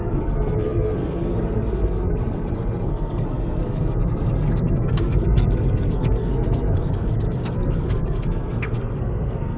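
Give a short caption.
Road noise inside a moving car: a steady low rumble of tyres and engine at cruising speed.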